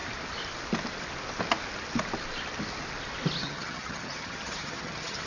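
Footsteps knocking on wooden stairs, a handful of irregular hollow steps, over the steady rush of a small stream.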